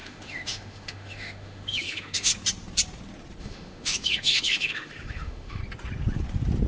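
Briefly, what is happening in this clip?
Lovebirds chirping and squawking in short, sharp calls that come in clusters with brief gaps between them.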